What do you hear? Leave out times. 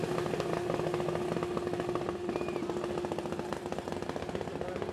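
Drift car's engine held at high, steady revs while the rear tyres spin in a smoky burnout.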